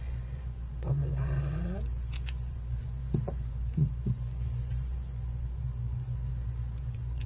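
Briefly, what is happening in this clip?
Small clicks and knocks from a hot glue gun being worked along the back of a glittered appliqué.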